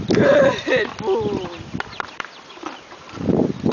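A person's voice for about a second and a half, its pitch rising and falling, followed by a few sharp clicks and a burst of rustling noise near the end.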